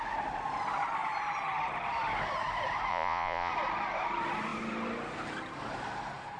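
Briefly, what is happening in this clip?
Car chase: police sirens wailing up and down in pitch.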